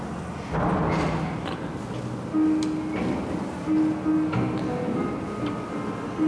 Couloir du Bâtiment, collège de Saint-Estève, Pyrénées-Orientales, France - Couloir du Bâtiment 1. Chorale
Dans le couloir du bâtiment 1, devant la salle de la chorale.
Preneur de son : Thierry.
February 2011